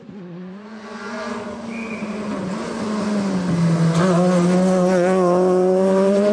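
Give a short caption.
Toyota GT86 rally car at full stage pace.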